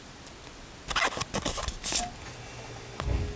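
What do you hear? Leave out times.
Pokémon trading cards being shuffled in the hand, one card slid from the front of the stack to the back.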